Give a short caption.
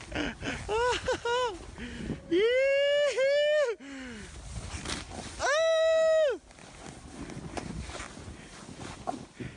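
Snowboard sliding and carving through powder snow, a steady rushing scrape.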